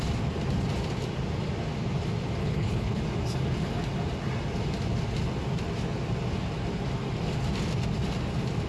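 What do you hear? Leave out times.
Steady low rumble of a moving car's engine and tyres, heard from inside the cabin.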